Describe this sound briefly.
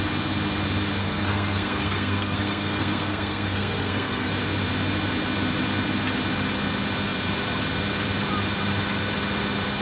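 A low steady hum with a haze of hiss.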